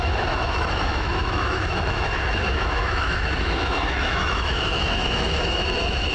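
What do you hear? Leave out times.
F-16 fighter jets' Pratt & Whitney F100 turbofans at full afterburner for takeoff. They give a loud, steady jet rumble with a high whine held over it throughout.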